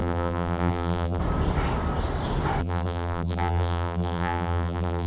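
Outdoor city ambience: small birds chirping repeatedly in short, high calls over a steady low rumble of distant traffic.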